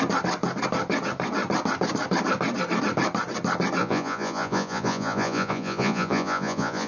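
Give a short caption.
Wooden base of a Japanese kanna plane scraped rapidly back and forth over the blade of a truing plane, a dry, even rasping of wood being shaved to true the plane's base.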